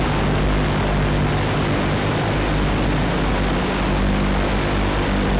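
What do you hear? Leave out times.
Model airplane's motor and propeller running steadily in cruise, picked up by the onboard FPV camera's microphone: a constant, loud, distorted drone mixed with wind rush.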